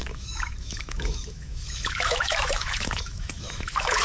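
Shallow creek water trickling and sloshing as hands work in the water at the foot of a mud bank, with a few small knocks.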